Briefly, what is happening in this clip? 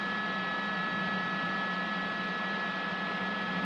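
Steady hiss with a low hum and several constant high-pitched whining tones: a news helicopter's cabin noise picked up through the crew's open headset microphone.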